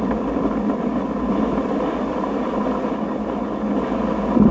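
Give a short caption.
600cc supersport motorcycle engine heard onboard, running at moderate revs.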